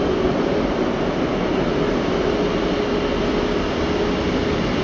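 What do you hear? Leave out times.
Airbus A350-941 jet engines (Rolls-Royce Trent XWB turbofans) running.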